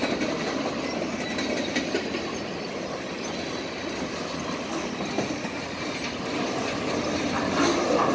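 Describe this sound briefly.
Norfolk Southern freight train of loaded flatcars rolling past at close range: a steady rumble and rattle of steel wheels.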